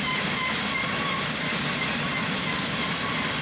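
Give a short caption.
Covered hopper cars of a Union Pacific freight train rolling past on steel rails.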